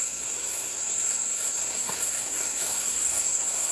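Insects in the surrounding grass and brush trilling steadily, a constant high-pitched drone, with a faint tick about two seconds in.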